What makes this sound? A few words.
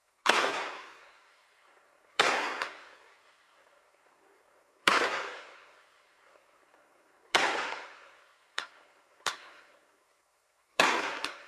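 fireworks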